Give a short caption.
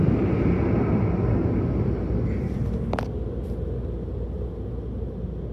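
Car wash tunnel dryer blowers rushing air over the vehicle, heard from inside the cab. The noise fades steadily as the truck pulls clear of the dryers.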